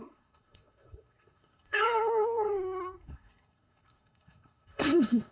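Baby cooing: one drawn-out, high-pitched coo of about a second, gently falling in pitch, then a shorter, louder, breathy wavering coo near the end.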